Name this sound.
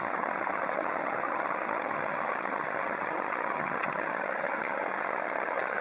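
stream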